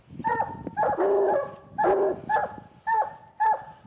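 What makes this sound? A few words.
hound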